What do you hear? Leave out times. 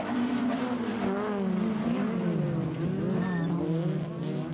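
Several STC-1600 class rallycross cars racing close together, their engines revving up and down with overlapping, crossing engine notes.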